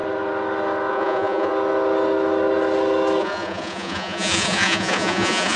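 Norfolk Southern diesel locomotive's multi-chime air horn sounding one long blast that stops about three and a half seconds in. About a second later the locomotive passes close by, its engine and wheels clattering over the diamond crossing.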